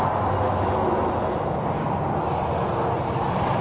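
Tractor-trailer driving past at highway speed: steady tyre and engine noise mixed with the traffic.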